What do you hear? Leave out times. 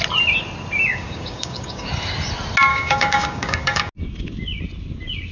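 Water poured from a bottle into a metal mess-kit pot.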